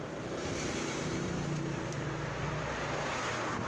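HP dc8000 small-form-factor desktop's cooling fans spinning up at power-on: a steady hum with a rushing whoosh that builds and swells toward the end.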